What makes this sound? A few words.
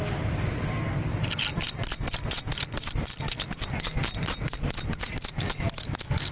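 traffic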